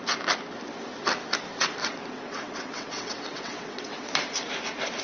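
Fillet knife slicing a Chinook salmon fillet off the bone, with faint, irregular clicks and ticks as the blade works along the bones.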